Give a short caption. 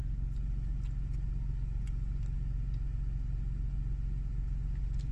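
A car engine idling, heard from inside the cabin as a steady low hum. A few faint clicks and rustles of eating sound over it.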